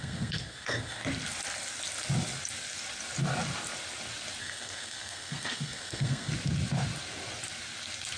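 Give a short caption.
Batter-coated Oreo cookies deep-frying in hot oil in a stainless steel pot.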